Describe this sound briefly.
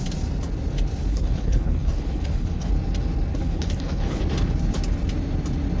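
A car driving on a highway, heard from inside the cabin: engine and tyre noise as a steady low rumble.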